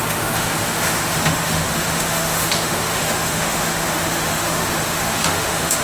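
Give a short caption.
A handful of light, irregular metallic clicks from a wrench working the take-up bolts and threaded rod on the conveyor's steel frame, as the take-up bearing is loosened to slacken the elevator chain. A steady low hum runs underneath.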